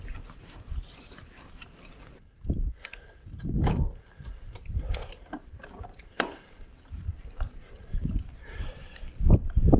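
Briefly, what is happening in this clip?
A cyclist breathing hard while pedalling up a long, tough climb, with wind rushing over the camera microphone.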